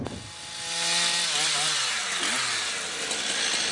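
Chainsaw running and cutting wood, starting about a third of a second in; its engine pitch dips and wavers under load in the middle, then steadies.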